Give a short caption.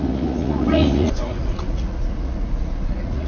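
Cabin noise of a moving London double-decker bus: steady engine and road rumble.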